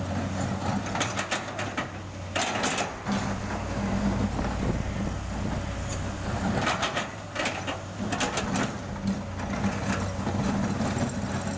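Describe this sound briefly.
Komatsu PC200 hydraulic excavator's diesel engine running steadily under load while its steel bucket scrapes up and breaks old asphalt paving.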